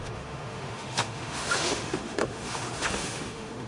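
A few sharp plastic clicks and knocks with a short rustle, from car interior fittings being handled, over a steady low rumble.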